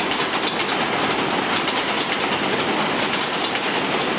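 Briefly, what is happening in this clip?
An R142 subway train's cars rolling past close by on elevated steel track, the wheels clacking over the rail joints.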